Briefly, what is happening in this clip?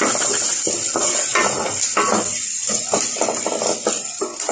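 Sliced garlic sizzling as it sautés in hot oil in a metal pot, with a wooden spoon stirring and scraping against the pot in quick, irregular strokes.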